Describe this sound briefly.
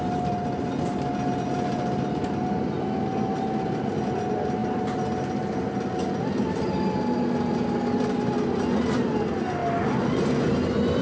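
A Volvo B7TL double-decker bus heard from inside the lower saloon, its engine running with the whine of its Voith automatic gearbox.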